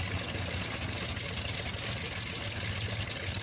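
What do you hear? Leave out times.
Pratt & Whitney R-985 Wasp Junior nine-cylinder air-cooled radial aircraft engine running steadily with its propeller turning, warming up just after a cold start.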